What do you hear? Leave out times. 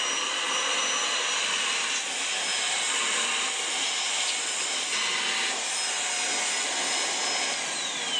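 AGARO 33423 handheld dry vacuum cleaner running steadily with a high whine as its crevice nozzle is drawn over fabric to suck up hair.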